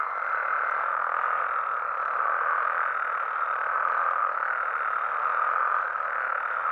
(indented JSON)
{
  "title": "Lavaderos, San Luis Potosi, Desert, Mexico - Toads and frogs during the night in the desert (San Luis Potosi, Mexico)",
  "date": "2019-06-20 23:00:00",
  "description": "During the night close to a pound in the small community of Lavaderos (Desert of San Luis Potosi, Mexico), some toads and frogs are singing, happy to had some rain during the day.... after a few months very dry.\nRecorded by a AB setup with 2 B&K 4006 Microphones\nOn a Sound Devices 633 recorder\nSound Ref MXF190620T15\nGPS 23.592193 -101.114010\nRecorded during the project \"Desert's Light\" by Félix Blume & Pierre Costard in June 2019",
  "latitude": "23.59",
  "longitude": "-101.11",
  "altitude": "1886",
  "timezone": "America/Mexico_City"
}